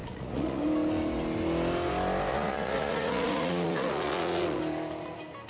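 Classic Ford Mustang's engine accelerating hard, its note climbing for about three seconds and then settling as the car passes and pulls away. A hiss of tyre noise comes near the peak.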